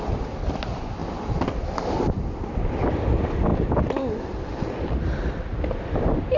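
Skateboard wheels rolling fast over a paved path with a steady rumble and sharp clicks over pavement joints, and wind buffeting the microphone. Near the end a short, loud, high cry rises and then falls in pitch.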